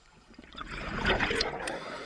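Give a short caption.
A scuba diver's regulator exhaling underwater.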